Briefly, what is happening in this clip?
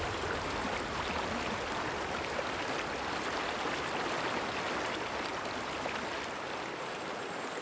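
Waterfall, water rushing steadily.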